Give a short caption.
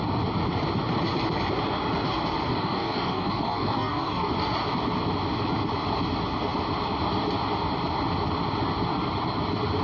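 Running noise of an express passenger train at speed, heard from its open door or window: a steady rush of wind and wheels on rail.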